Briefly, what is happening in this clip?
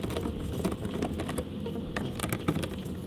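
Scattered sharp clicks and light rattling from a hand tool turning the fasteners of a car's engine undertray, over a steady hum.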